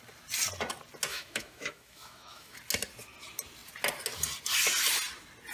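Scattered small metallic clicks and light scraping of needle-nose pliers working at a bent cotter pin on a pocket bike's rear brake rod, with a brief soft rustle near the end.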